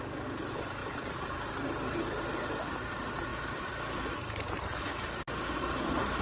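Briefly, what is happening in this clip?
Motorcycle being ridden on the open road, heard from a helmet-mounted phone: engine running under wind rush. The engine note rises as the bike accelerates before the first break, and the sound breaks off abruptly a few times.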